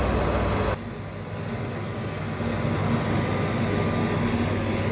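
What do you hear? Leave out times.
Pillar drill press running with a steady motor hum as its bit bores into a wooden beam.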